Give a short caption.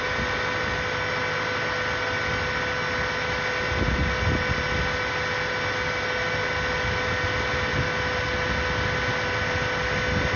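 John Deere CTS combine harvester running while harvesting beans: a steady, unchanging machine whine.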